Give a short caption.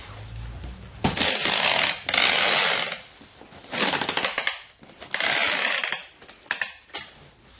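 Packing tape pulled off a handheld tape gun dispenser and pressed along the seams of a cardboard box, sealing it shut.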